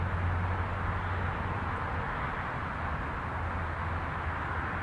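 Aircraft turbine engines running in the distance: a steady low rumble under an even hiss.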